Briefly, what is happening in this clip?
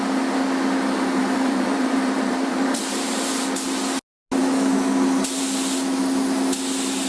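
A paint booth's air system runs with a steady hum. Over it, a paint spray gun hisses on and off in short passes, spraying the car's body moldings and bumper.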